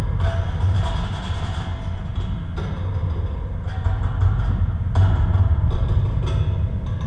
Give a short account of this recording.
Nagranie zrealizowane mikrofonami kontaktowymi. Spacery Dźwiękowe w ramach pikniku Instytutu Kultury Miejskiej